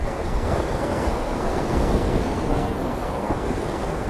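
Sea surf washing against and over the jetty's boulders, a steady rushing noise.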